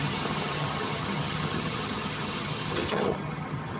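Wall-mounted chemical dispenser filling a spray bottle from the bottom with diluted cleaner: a steady, faint hiss of running liquid. A little after three seconds in, a sharp click and the flow stops.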